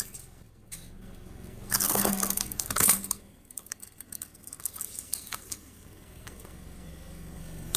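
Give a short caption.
Car tyre rolling over and crushing hard plastic emoji spring-bobblehead toys.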